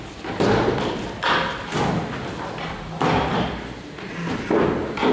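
Thuds and knocks of chairs being handled and set down on a wooden stage floor, about six irregular impacts, echoing in a large hall.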